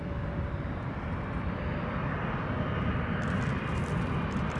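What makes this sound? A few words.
jet airliner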